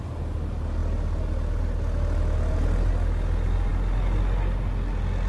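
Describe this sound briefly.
Caterpillar 140K motor grader's diesel engine running under load as it passes, a steady low rumble, with crushed-rock gravel scraping and crunching under the moldboard blade and tyres.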